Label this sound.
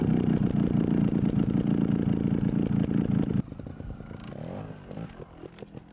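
motorcycle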